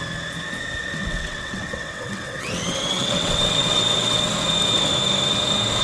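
Electric food chopper's motor running with a steady whine, jumping to a much higher pitch about two and a half seconds in and winding down just before the end.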